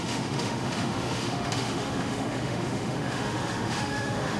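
Steady supermarket background noise: an even low rumble with a thin steady tone and a few light clicks.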